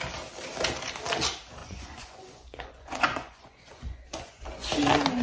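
Paper rustling and flapping as the pages of a large picture book are turned by hand. About two-thirds of the way through, a steady low hum sets in and becomes the loudest sound.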